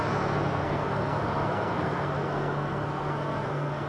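DF200 diesel-electric freight locomotive's engine drone: a steady low hum over a broad rushing noise, slowly fading.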